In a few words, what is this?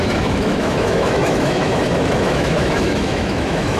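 freight train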